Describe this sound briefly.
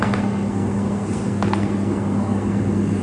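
Steady low electrical hum of kitchen machinery, with a few light clicks and taps scattered through it.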